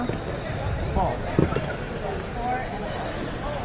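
Indistinct background chatter of many people in a large hall, with a couple of brief knocks about halfway through.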